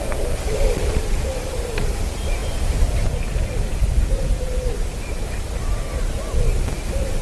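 Wind buffeting an outdoor nest-camera microphone, a heavy steady low rumble. Over it comes a series of short, low pitched calls from a distant bird, repeating every half second or so.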